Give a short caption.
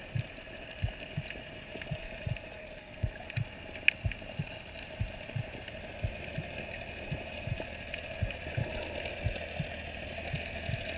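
Underwater ambience heard through a snorkeller's camera.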